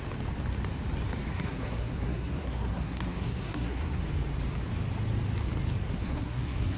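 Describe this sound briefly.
Rain falling on a city street as a steady hiss, over the low rumble of passing car traffic.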